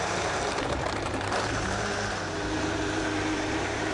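Storm commercial blender running, churning ice, frozen blackberries and yogurt into a smoothie: a loud, steady motor and churning noise. About two seconds in it settles into a steadier hum as the mix turns smooth.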